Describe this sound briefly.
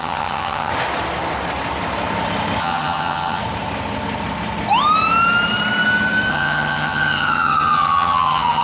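Fire ladder truck's diesel engine running as it pulls out.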